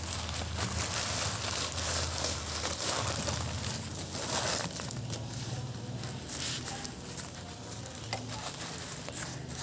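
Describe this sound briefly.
Plastic packaging crinkling and crackling in irregular bursts as hands handle and open a plastic courier pouch and the bubble wrap inside it.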